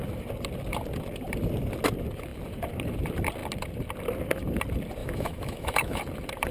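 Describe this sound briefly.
Mountain bike riding fast down a rocky trail: tyres crunching over loose stones and the bike rattling, with many sharp knocks.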